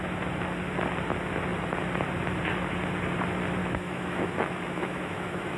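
Surface noise of an early-1930s optical film soundtrack: a steady hiss with a low hum and scattered faint crackles.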